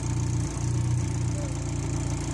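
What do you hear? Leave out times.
A Dodge Neon SRT-4's turbocharged 2.4-litre four-cylinder idling steadily.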